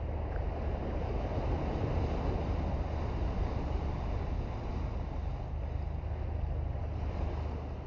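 Sea water rushing and splashing around a ship's bow as it cuts through waves, over a steady low rumble. It fades out near the end.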